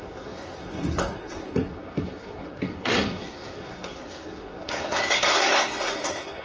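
A sharp clack of a metal comb set down on a stainless-steel grooming table a little under three seconds in, among softer taps of handling. About a second and a half later comes a burst of rustling from the puppy's fur and the groomer's handling.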